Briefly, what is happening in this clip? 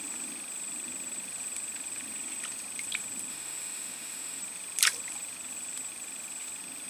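Steady high-pitched insect drone.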